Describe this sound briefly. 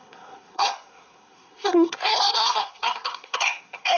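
Baby laughing in short, high-pitched bursts.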